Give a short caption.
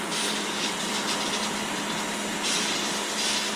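Fire engine's engine and pump running steadily, a loud mechanical hum with hiss over it.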